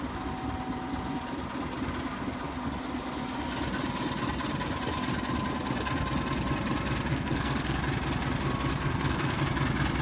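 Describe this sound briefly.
A GE CC 206 diesel-electric locomotive approaching slowly and passing close by.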